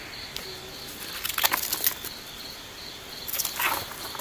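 Insects chirping in an even rhythm of about four high pulses a second, fading about halfway through, with a few brief rustles.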